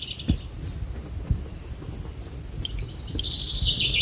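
Small songbird singing: a run of quick, high, repeated notes, over a low rumble with a few dull knocks.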